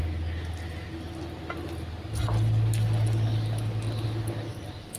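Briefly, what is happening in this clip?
A rooster crowing.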